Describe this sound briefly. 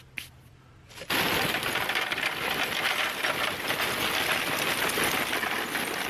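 A few light metal clinks as a steel grill grate is settled on sand.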